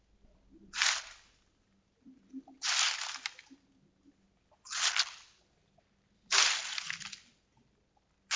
Sound effects > Natural elements and explosions
brushing leaves with foot
Brushing leaves using foot
leaves, forest, brushing